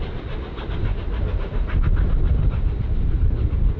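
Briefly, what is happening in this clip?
Steam locomotive R707 and its train of heritage passenger carriages passing at speed. A heavy, steady rumble with steel wheels clicking rapidly over the rail joints.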